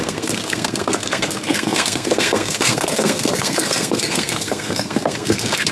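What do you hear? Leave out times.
Freshly caught small fish flapping in a plastic-bag-lined crate on a boat deck: a steady, irregular patter of quick taps and slaps.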